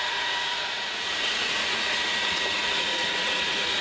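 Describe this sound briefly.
Halo Capsule cordless stick vacuum running steadily with a high whine while its floor head sucks up loose dry debris from a tiled floor.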